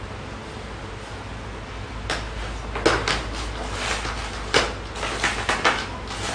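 Glass jars and plastic cups knocked together and set down in a plastic basket, a run of sharp clinks and clatters starting about two seconds in over a steady low hum.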